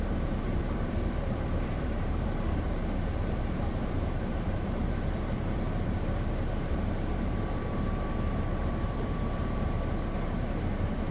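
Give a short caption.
A 1996 Nova Bus RTS transit bus with a Cummins C8.3 diesel engine, heard on board, running steadily with an even rumble. A thin steady whine rides above it.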